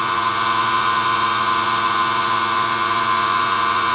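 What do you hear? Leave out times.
ARB high output air compressor running steadily, a constant buzzing drone at a fixed pitch, as it pumps air through a coiled hose into a flat tire.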